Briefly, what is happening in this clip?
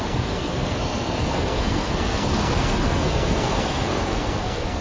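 Ocean surf breaking on a rocky shore, a steady rushing wash, with wind buffeting the microphone.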